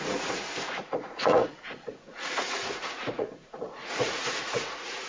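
Heavy wooden bed frame being slid and shuffled across carpet: a few rubbing scrapes, with one sharp knock about a second in.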